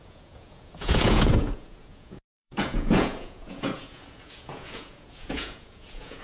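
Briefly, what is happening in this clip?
A cat knocking and bumping against a cardboard panel with a hole cut in it.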